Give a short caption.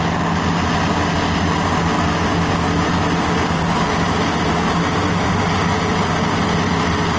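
A Caterpillar 651B wheel-tractor scraper being push-loaded by Cat D10N and D10T bulldozers pushing in tandem behind it. The heavy diesel engines run hard under load in a steady, loud drone while the scraper's bowl fills with dirt.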